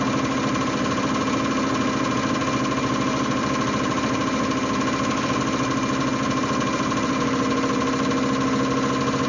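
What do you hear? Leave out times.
CR926 common rail test bench running steadily through an injection-quantity test on a common rail injector: a constant machine hum with several held tones, including a high whine, over a dense rapid chatter.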